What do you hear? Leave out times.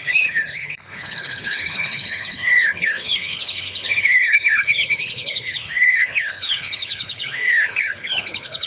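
White-rumped shama (murai batu) singing almost without pause: a long, varied run of clear swooping whistles mixed with rapid trills.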